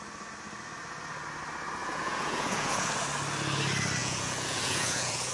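A car driving past close by on the road: engine and tyre noise swell to a peak about four seconds in and then fade as it moves away.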